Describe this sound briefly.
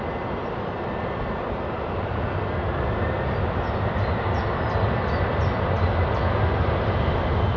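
Jet airliner engines, a steady broad rushing noise with a faint high whine.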